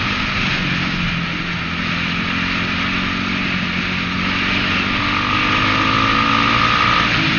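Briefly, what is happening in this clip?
Dirt bike engine heard from the rider's helmet camera while riding, its pitch repeatedly rising and falling as the throttle is opened and eased off.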